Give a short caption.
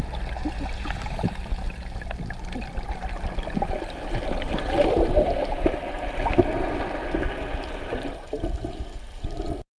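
Muffled underwater water noise picked up by a GoPro in its waterproof housing: gurgling and sloshing with scattered clicks and knocks.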